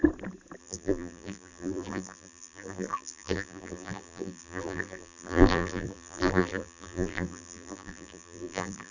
Galeliai, Lithuania, bridge study
little wooden bridge on the lake. three hidden sounds sensors: hydrophone, geophone and vlf receiver
Utenos rajono savivaldybė, Utenos apskritis, Lietuva, 27 April 2020, 19:00